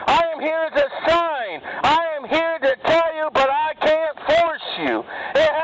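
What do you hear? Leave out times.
Loud, shouted preaching voice running on without a pause, heavily distorted, with crackling clicks throughout.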